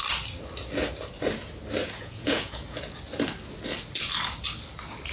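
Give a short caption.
Close-up chewing and biting of crisp food, a mouthful of rice with crunchy fried dried salted fish and raw vegetables, giving irregular sharp crunches and wet mouth sounds, some bites louder than others.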